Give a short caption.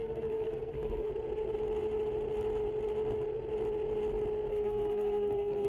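E-bike electric motor whining steadily as the bike rides along a cycle path.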